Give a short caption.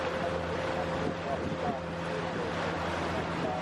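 A boat's motor running with a steady low drone, mixed with water rushing past the hull and wind on the microphone.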